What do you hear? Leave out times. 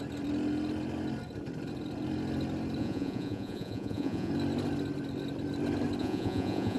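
1967 Pannonia P10 250 cc single-cylinder two-stroke motorcycle engine running under way on a dirt track, the throttle opened and eased off again and again. With each opening the engine note grows louder and climbs a little in pitch.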